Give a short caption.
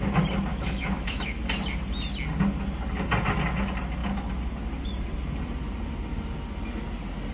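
Distant SANY excavator's diesel engine running as a steady low rumble.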